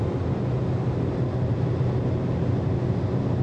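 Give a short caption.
Steady in-cabin drone of a 2011 Hyundai Elantra cruising at about 100 mph on cruise control, its 1.8-litre four-cylinder engine running near 4,000 rpm under a constant rush of wind and road noise.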